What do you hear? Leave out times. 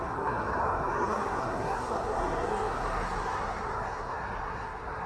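Horizon Hobby Viper 70 mm electric ducted-fan RC jet on a 6S battery flying past.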